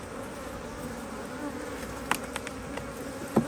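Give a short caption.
Honey bees buzzing steadily around an open hive.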